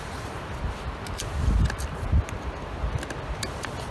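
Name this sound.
knife carving wood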